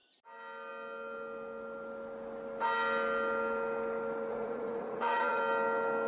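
Church bell tolling slowly for early-morning mass: the ringing comes in about half a second in, then two more strokes about two and a half seconds apart, each ringing on and slowly fading.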